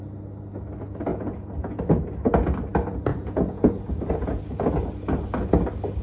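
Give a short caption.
Front-loading washing machine drum turning on a wash cycle, with an iPhone 11 clattering and knocking inside as it tumbles.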